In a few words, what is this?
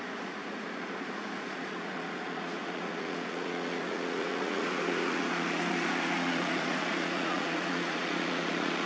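vehicle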